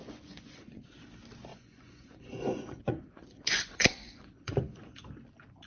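Eating sounds of people chewing pizza close to the microphone. About three and a half seconds in there is a short, loud rustle or smack, followed by a couple of sharp clicks.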